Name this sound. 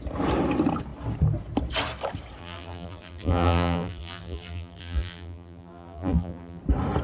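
cow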